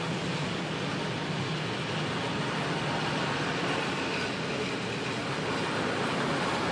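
Freight train of covered goods wagons passing close by at speed: a steady, loud rumble and rush of steel wheels on the rails.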